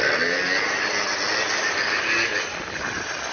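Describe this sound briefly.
Moped engine running at steady road speed, with wind rushing over the microphone.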